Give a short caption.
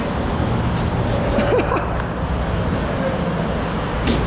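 Street hockey play: sticks clack against the orange plastic ball and the plastic sport-tile floor in scattered sharp clicks.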